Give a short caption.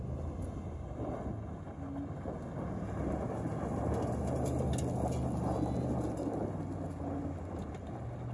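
The Coyote 5.0 V8 of a 2011 Ford F-150 is held at high revs under load as the truck spins donuts on loose gravel, with the spinning tyres spraying gravel and dirt.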